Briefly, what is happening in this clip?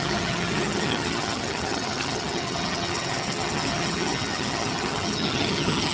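Air-cooled single-cylinder scooter engine idling steadily, running on a freshly wired ignition coil and 6-pin CDI fed from a separate battery.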